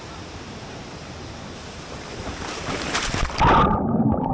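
Steady rushing water that swells louder about two and a half seconds in, then turns suddenly muffled with a low hum near the end.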